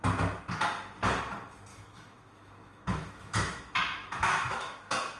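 Rice cooker being loaded: the inner pot is set into the cooker and the lid shut. It comes as a string of sharp clunks and knocks, four in quick succession, then after a pause five more, the loudest near the end.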